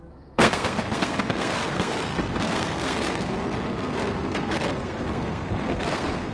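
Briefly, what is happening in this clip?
Explosive building demolition.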